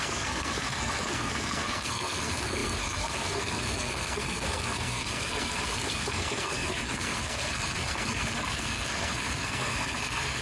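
Small woodland creek trickling over a rock ledge in thin falls into a shallow pool, a steady even splashing.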